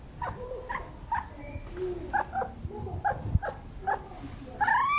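Kittens mewing over and over in short, high, pitched cries, about two a second, with two longer rising-and-falling meows about four and a half seconds in.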